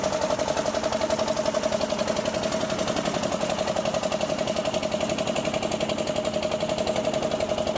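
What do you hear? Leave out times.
Concrete mixer's engine running steadily at a constant speed: one unchanging hum that holds the same pitch throughout.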